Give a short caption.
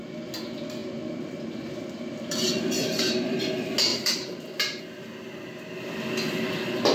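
Food frying in a wok with a steady sizzle.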